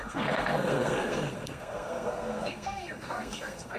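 A man's strained, groaning breath lasting about a second, just after the start: his reaction to the burn of a mouthful of ghost pepper cheese dip. Quieter voices and sound from a television carry on behind it.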